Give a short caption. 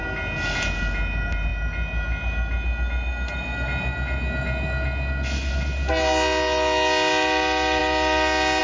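Union Pacific GP60 diesel locomotives' multi-chime air horn sounding the grade-crossing signal: long, long, short, long.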